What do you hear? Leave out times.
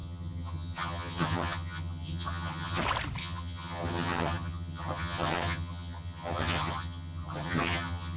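Wet mud squelching and water sloshing as hands dig and bare feet step in a mangrove mudflat while hunting crabs, heard as irregular short splashes and clicks over a low steady rumble. A few faint bird chirps.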